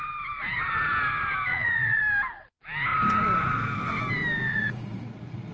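Young women screaming: two long high screams, each sliding slowly down in pitch, the second cut off abruptly about five seconds in.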